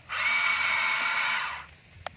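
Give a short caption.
Electric motors of a Huina remote-control excavator whining as it works its boom, arm and bucket.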